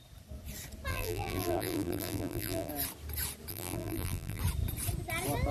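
A broad butcher's blade stroked back and forth on a wetted sharpening stone. A rasping stroke comes about three times a second, starting about half a second in, with voices in the background.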